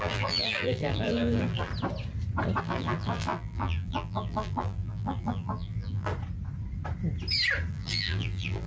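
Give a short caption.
Chickens squawking and clucking while being caught and handled for a vaccine injection: sharp falling squawks.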